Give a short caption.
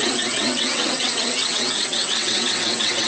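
Quad motors and propellers of a Skywalker X8 VTOL quadplane conversion running as it lifts off in copter mode without its wings: a steady high whine over a buzz whose pitch wavers rapidly up and down. The wavering goes with severe roll and pitch oscillation, which the builder puts down to the default quadplane PID gains being far too high for the wingless airframe.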